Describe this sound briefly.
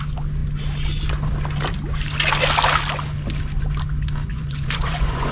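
Ambience aboard a fishing boat on still swamp water. A steady low hum runs throughout.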